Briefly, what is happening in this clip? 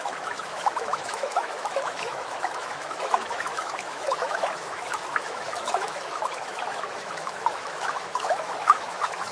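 Steady trickling and babbling of running water, like a small stream, with many small splashes and drips through it.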